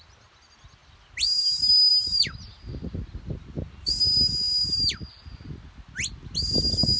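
Sheepdog handler's whistle commands to a working dog: three long, high, steady whistle notes, each ending in a sharp downward slide, about one, four and six and a half seconds in, with a short rising blip just before the last. A low rumble runs beneath them.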